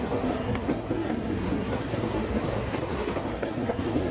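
Double-stack container freight train rolling past close by: a steady, loud noise of wheels on rail, with scattered sharp clicks.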